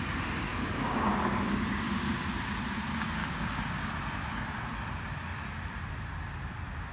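Road traffic: a car driving past on the street, swelling about a second in and then fading, over a steady low rumble.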